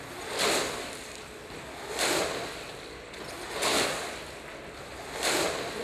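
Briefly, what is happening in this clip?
BMX tyres rolling on the concrete of a fullpipe drain.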